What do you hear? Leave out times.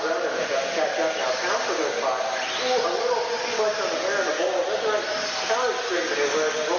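Several electric RC buggies racing on an indoor dirt track, a steady hiss of motors and tyres, with an echoing race announcer's voice over a PA running on top.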